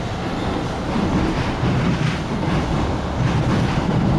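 MTR M-Train electric metro train running, heard from inside the car: a steady rumble of wheels on the track that grows a little louder about a second in.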